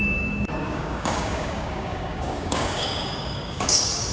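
Badminton being played on an indoor court: sharp racket hits on the shuttlecock, about one every second and a half, with short high squeaks between them.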